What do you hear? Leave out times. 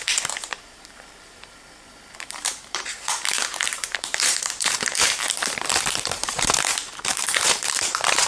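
Metallic gold foil snack wrapper crinkling as it is handled and torn open. A short burst of crinkles comes first.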